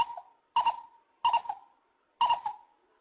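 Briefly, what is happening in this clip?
Coucal (bìm bịp) calling.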